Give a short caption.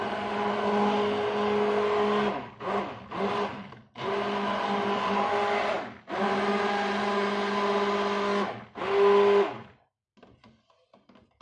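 Stick blender running in bursts in a pot of liquid Castile soap paste, re-blending a batch that separated into liquid when heated.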